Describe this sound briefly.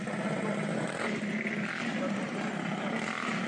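Mini bike engines running steadily, a continuous low drone without a clear rev.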